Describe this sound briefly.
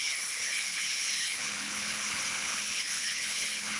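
Handheld electric angle grinder running and grinding a small metal part, throwing sparks: a loud, steady, hissing grind whose tone shifts several times.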